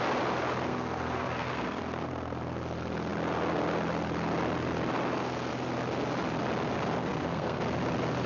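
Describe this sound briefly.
A small plane's engine and propeller drone steadily, heard from inside the cabin.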